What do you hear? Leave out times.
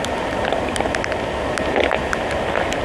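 Footsteps through downed branches and brush: irregular sharp snaps and crackles of twigs and pine boughs, heard over a steady hiss.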